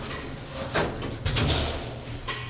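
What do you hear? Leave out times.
Otis passenger elevator: the door slides shut with a few knocks.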